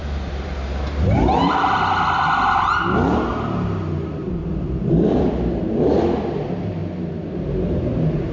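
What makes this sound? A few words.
police siren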